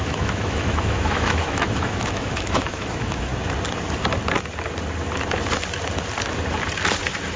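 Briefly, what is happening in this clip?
2003 Toyota 4Runner V8 driving through a field of tall grass and weeds.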